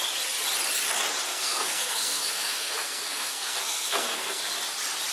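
Radio-controlled short-course trucks running on an indoor dirt track: a steady high hiss with whines from the motors and drivetrains rising and falling as the trucks speed up and slow down.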